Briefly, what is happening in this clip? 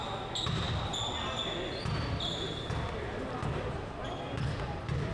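Basketball bouncing on a hardwood gym floor, in irregular single bounces and short runs of dribbling.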